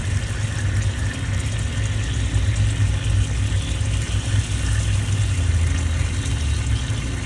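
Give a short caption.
Steady sizzling of bacon-wrapped armadillo eggs cooking on the grate of a Big Green Egg charcoal grill, the bacon fat and fresh barbecue glaze crackling over the hot coals.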